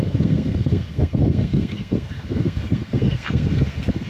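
Wind buffeting the phone's microphone outdoors: an uneven low rumble that gusts and flutters, with a few faint high chirps over it.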